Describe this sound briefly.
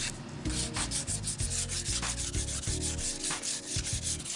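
Hand sanding of primed plastic door trim with 400-grit sandpaper: rapid back-and-forth rubbing strokes of paper on the smooth primer.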